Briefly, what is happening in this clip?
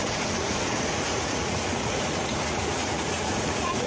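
Steady, even rushing of running water, like irrigation water flowing along a field channel.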